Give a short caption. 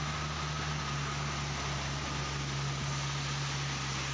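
Hino cargo truck's diesel engine running at a low, steady idle-like hum, over the constant rush of a waterfall.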